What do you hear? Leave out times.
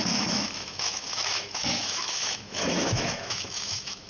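Paper rustling and crinkling in short irregular bursts as a sheet of wrapping paper is handled and folded, with a couple of soft knocks on the worktop.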